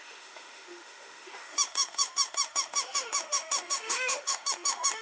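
Battery-powered plush toy dog squeaking rapidly and evenly, about five high-pitched squeaks a second, starting about two seconds in.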